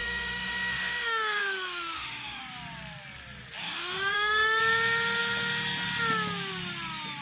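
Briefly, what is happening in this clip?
Electric angle grinder (Bull BL8954) with a new 9500N-type armature, test-running with a steady whine and no brush sparking.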